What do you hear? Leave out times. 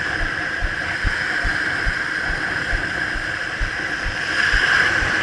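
Wind buffeting the action camera's microphone as a steady rushing noise, with surf washing up on the beach.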